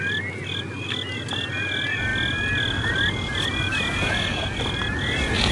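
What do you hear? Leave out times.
Night chorus of many small animal calls: short overlapping chirps and whistles.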